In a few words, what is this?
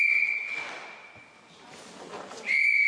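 whistle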